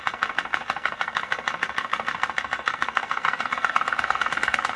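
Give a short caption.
Model 1-inch-bore double-acting horizontal steam engine (PMR 1880's drilling engine) running on steam with a fast, even exhaust beat.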